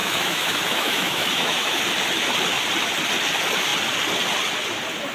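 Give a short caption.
Shallow rocky stream rushing over stones and small cascades.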